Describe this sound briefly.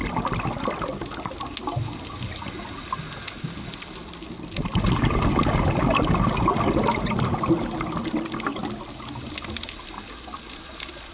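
A scuba diver breathing through a regulator, heard underwater.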